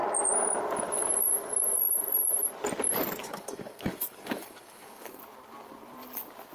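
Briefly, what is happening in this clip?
A 2019 RadMini Step Thru electric bike rattling and clunking over a bump and rough ground.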